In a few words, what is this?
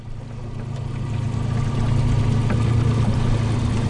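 engine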